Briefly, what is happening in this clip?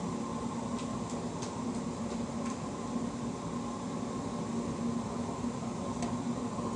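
Steady roar of bakery equipment at a working tannour bread oven, with a few faint taps as the baker works the dough against the oven.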